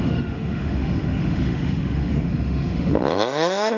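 A low, steady rumble of car engines, then about three seconds in a car engine revs up, its pitch rising quickly and then holding high.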